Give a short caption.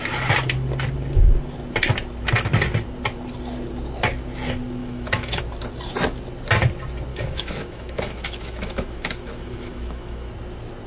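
Freezer frost being bitten and chewed.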